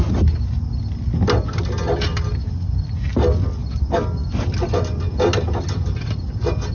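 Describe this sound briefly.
Scattered clicks and light metallic knocks from a C-clamp being screwed down against an old brake pad to push a front brake caliper piston back into its bore.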